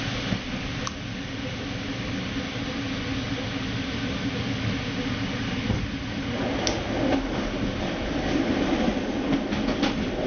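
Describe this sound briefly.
A passenger train running on the rails, heard from inside a carriage: a steady rumble and rail hiss with a low hum.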